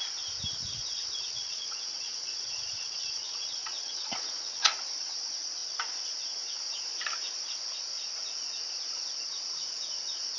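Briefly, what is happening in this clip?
Insects droning steadily in two high-pitched bands.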